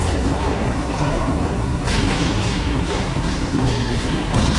St NW, Edmonton, AB, Canada - The Hub-Bub of HUB-Mall
This is a sonic photograph taken from HUB Mall at the University of Alberta. It's nothing special. It's simply students passing by and chatting with friends, maybe inhaling some coffee before the next class. I wanted to give a sample of the everyday life here in Edmonton. The recording is done from an online D.A.W. and might be poor, but I'm saving up to get a good audio recorder. This is to be the first of several samples that I'll will upload until I see fit.
Thank you, Professor, for introducing me to this wonderful site.